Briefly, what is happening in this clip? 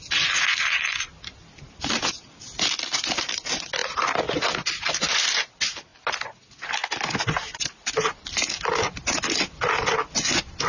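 Clear plastic bags crinkling and small dry hamster treats clicking and rattling against plastic as they are handled and packed into bags and containers, a dense run of small clicks and rustles with brief pauses.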